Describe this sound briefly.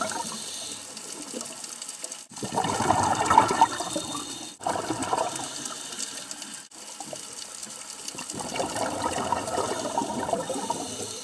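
Scuba diver breathing underwater through a regulator.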